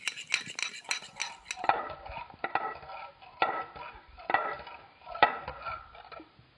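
Fork whisking a beaten egg in a ceramic bowl, its tines clinking against the bowl. Quick strokes at first, slowing after a couple of seconds to about one clink a second, then stopping shortly before the end.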